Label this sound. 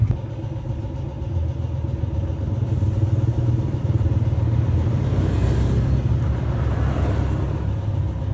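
motorcycle engine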